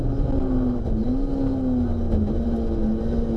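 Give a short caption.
Ford Escort RS1800's Cosworth BDA twin-cam four-cylinder engine, heard from inside the cockpit, driven hard on track with its pitch rising and falling through the gear changes.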